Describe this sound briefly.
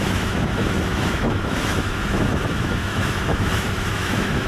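Rigid inflatable boats running at high speed through chop: heavy wind buffeting on the microphone and rushing spray over a steady outboard-engine drone, with frequent short slaps of the hull on the waves.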